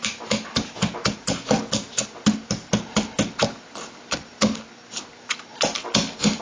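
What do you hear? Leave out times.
Marble pestle pounding garlic cloves and a wiri wiri pepper in a marble mortar.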